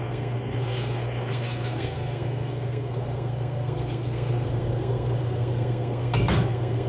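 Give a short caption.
Omelet cooking on the stove: a pan and utensils clinking, knocking and scraping over a steady low hum.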